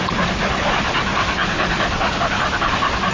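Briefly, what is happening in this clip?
A dog panting steadily after running to fetch a ball.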